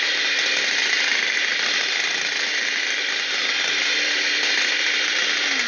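Electric hand mixer running steadily at speed, its beaters whisking a cream mixture in a glass bowl. Near the end it is switched off and the motor winds down with a falling pitch.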